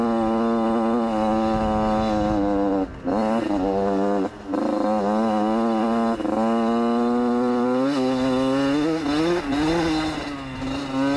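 Yamaha YZ80's two-stroke engine held at high revs, with two brief throttle chops about two and a half and four seconds in, then revs rising and falling repeatedly through the second half.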